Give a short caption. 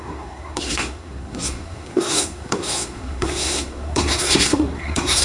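Metal spoon scraping against the sides and bottom of an aluminium pot while stirring a thick strawberry ice-cream mixture.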